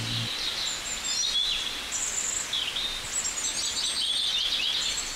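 Small birds chirping and twittering in several short runs of high, quick notes over faint background noise.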